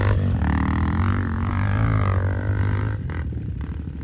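Dirt bike engines: one running steadily close by while another revs up and down, rising and falling in pitch for about three seconds before dropping away, as it climbs a steep dirt hill.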